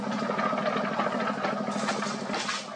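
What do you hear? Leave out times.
Diesel engine of a small portable cement mixer running steadily with a rapid knocking clatter, its drum turning a load of cement, broken stone and sand.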